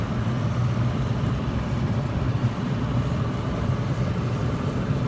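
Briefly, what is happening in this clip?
Fishing boat's motor running steadily at trolling speed, a constant low hum.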